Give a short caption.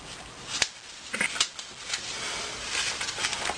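Metal tools clinking and scraping against a snap ring inside a 4L80E transmission case as it is pried out: scattered sharp clicks.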